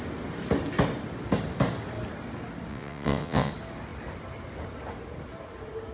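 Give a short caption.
Seibu 10000 series electric train pulling out and rolling past, its wheels clacking in quick pairs over the rail joints.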